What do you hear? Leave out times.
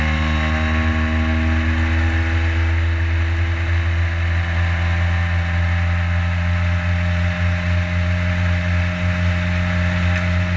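Boat motor running underway.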